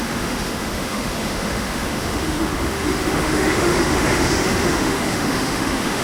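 Wind buffeting the microphone and rustling the grass and trees, with a distant engine drone swelling up in the middle and a few faint bird chirps.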